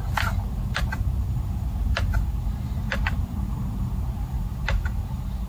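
Steering-wheel menu buttons of a 2021 Hyundai Kona clicking as they are pressed, about eight sharp separate clicks at irregular intervals, over a faint low hum.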